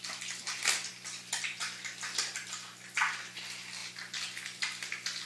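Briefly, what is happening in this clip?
American Staffordshire Terrier chewing raw chicken: wet, smacking chewing with irregular crunching clicks.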